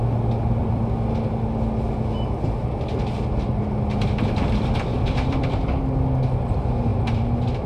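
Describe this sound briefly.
Cabin sound of a MAN A95 Euro 5 double-decker bus under way.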